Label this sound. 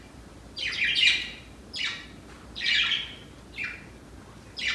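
budgie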